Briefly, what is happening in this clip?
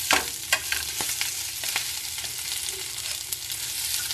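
Marinated baby goat chops sizzling as they shallow-fry on an iron tawa, with a spatula scraping and tapping against the pan as the chops are pressed and turned.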